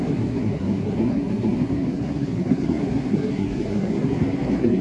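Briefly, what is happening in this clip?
Electric multiple-unit commuter train running past the platform.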